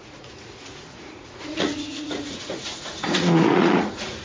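Kitchen oven and metal bakeware being handled to take out a baked cake: a few clicks and a short squeak about one and a half seconds in, then a louder metallic scraping clatter about three and a half seconds in.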